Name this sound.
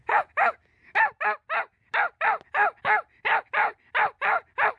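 dog bark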